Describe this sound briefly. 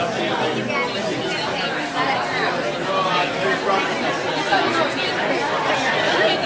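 Crowd chatter: many people talking at once, overlapping conversations with no single voice standing out.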